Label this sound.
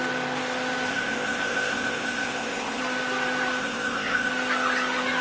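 machine hum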